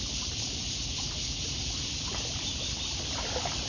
Ln., Zhongzheng Rd., Tamsui Dist. - On the river bank
On the river bank, Acoustic wave water, Cicadas cry, There are boats on the river
Zoom H2n MS+XY